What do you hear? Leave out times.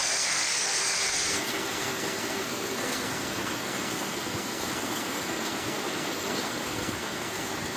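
Heavy rain and hail coming down hard, a loud, dense, steady hiss.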